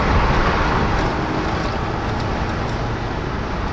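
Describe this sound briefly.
Road, tyre and engine noise of an Audi A5 driving at expressway speed, heard inside the cabin.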